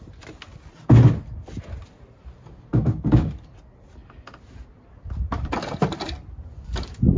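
Wooden knocks and thumps as a wooden cabinet frame is pulled out and moved about, with scraping between them; the loudest knock comes about a second in, with more around the middle and near the end.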